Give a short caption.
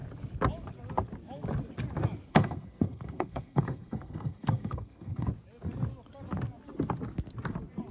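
Footsteps on a wooden plank boardwalk.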